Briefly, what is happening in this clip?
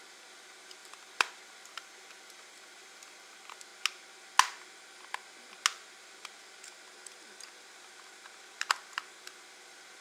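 Irregular sharp plastic clicks and snaps from a Logitech MX mouse's shell being squeezed and worked back together by hand, the halves not yet seating properly.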